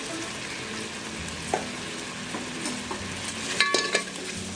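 Masala of onions, potatoes, tomatoes and ground spices sizzling as it fries in oil and is stirred in the pot. About three and a half seconds in, a few sharp clinks of the spoon against the pot, with a brief ring.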